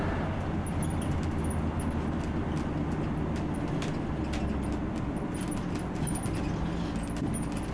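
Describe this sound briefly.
Diesel engine and road noise of a 2001 city bus, heard from inside the passenger cabin. It runs steadily.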